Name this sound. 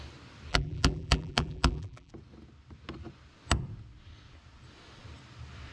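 hammer and chisel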